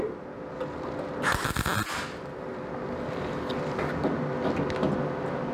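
MIG welder striking a short tack weld on a thin sheet-steel patch, the welder turned down in amps for the thin old metal: one crackling, sizzling arc burst of well under a second, about one and a half seconds in. A steady hum continues after it.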